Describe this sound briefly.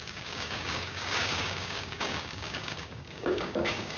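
Clear plastic packaging bags crinkling and rustling in irregular bursts as speaker parts are handled and unwrapped.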